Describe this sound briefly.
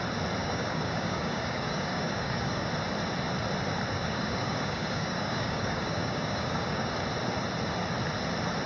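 Low river waterfall, white water pouring over a rock ledge, rushing steadily and evenly without a break.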